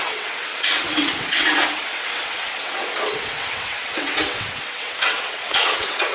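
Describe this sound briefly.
Metal tongs clinking against a charcoal burner and the hot coals inside it, sharp clicks at irregular intervals.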